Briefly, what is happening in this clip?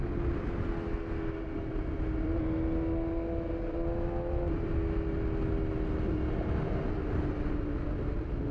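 BMW S1000RR inline-four sport bike engine running at road speed.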